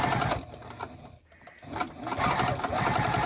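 Electric sewing machine stitching in reverse to lock the start of a seam through folded binding and elastic. It stops a little under half a second in, pauses for nearly two seconds, then starts stitching again at the same even, fast rhythm.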